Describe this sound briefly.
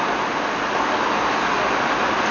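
Twin-engine jet airliner on final approach with its gear down, its engines giving a steady roar. In the first moment there is a thinner jet whine, cut off by a brief drop in level.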